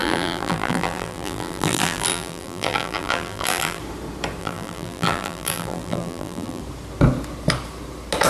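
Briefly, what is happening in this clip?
About a dozen light metallic clicks and taps, irregularly spaced, as a 6 mm Allen key works the bolts holding a bracket to a bucket seat's metal frame.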